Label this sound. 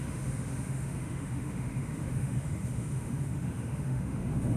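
car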